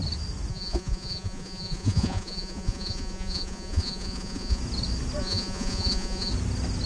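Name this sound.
insect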